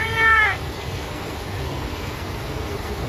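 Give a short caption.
FlowRider surf simulator's sheet of water rushing steadily under a bodyboarder.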